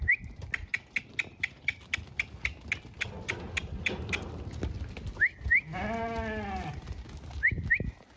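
Zwartbles sheep in a handling yard: one long bleat about five and a half seconds in. Before it comes a quick run of sharp clicks, about four a second, and short high squeaks come in pairs at the start, in the middle and near the end.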